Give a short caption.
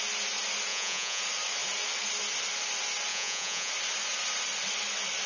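CNC router spindle running at high speed while its bit cuts grooves into a cedar board: a steady high whine over a continuous rasping cutting noise.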